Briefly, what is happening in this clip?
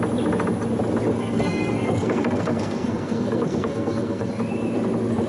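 Small electrically powered monorail car running along its track: a steady drone with frequent rattles and clicks.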